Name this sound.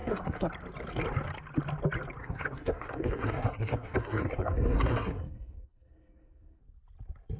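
water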